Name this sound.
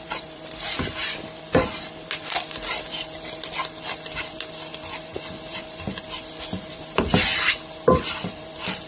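spatula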